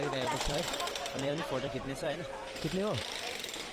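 People talking in a street crowd over a fast, even mechanical rattle like a pneumatic hammer, heard in two stretches of about a second and a half each.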